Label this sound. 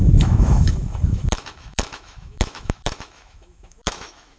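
pistol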